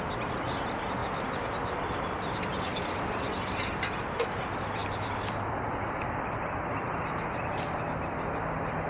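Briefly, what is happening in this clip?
Steady outdoor background noise, with a few faint bird chirps and scattered small clicks.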